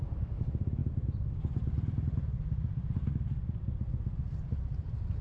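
A motorcycle-type engine running close by on a street, a steady low rumble with a fast pulse to it.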